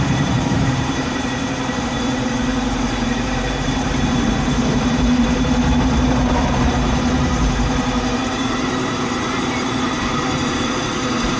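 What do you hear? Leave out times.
D51 steam locomotive standing on a turning turntable: a steady mechanical hum with a low rumble that swells a couple of times.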